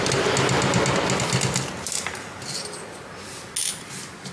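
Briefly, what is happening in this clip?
Precision screwdriver turning out small screws from a graphics card's fan shroud.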